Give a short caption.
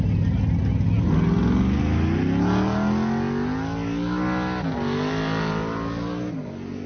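Drag-racing street car engines running loud and steady at the line.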